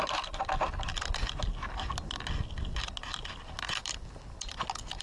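Camera-on-board sound from a radio-controlled touring car: knocks and rubbing as a hand handles the car body, then the car driving over rough asphalt, with irregular clicks and rattles and a crunchy road noise and no clear engine note.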